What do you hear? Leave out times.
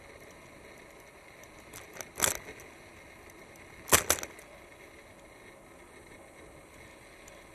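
Riding a bicycle along a paved path.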